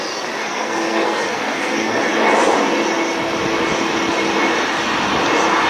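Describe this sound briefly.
Airbus A320neo (A320-271N, Pratt & Whitney geared turbofans) passing low overhead on approach with its gear down.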